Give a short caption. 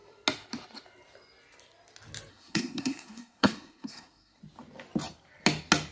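Metal fork and spoon clinking and scraping against a plate of noodles, mixed with chewing and mouth sounds.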